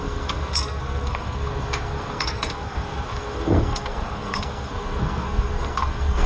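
Scattered light metallic clicks and taps from bolts and hand tools being handled against a Pontiac V8's power steering pump and bracket, over a steady fan-like hum.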